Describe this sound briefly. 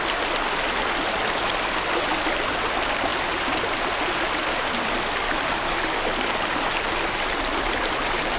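The River Etherow running, a steady rush of flowing water.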